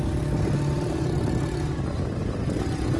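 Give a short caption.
Quad bike (ATV) engines running, a steady drone whose pitch rises and falls as the machines ride along.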